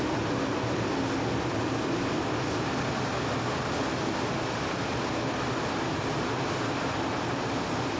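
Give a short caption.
Steady loud machine noise: an even rush of air with a low hum underneath.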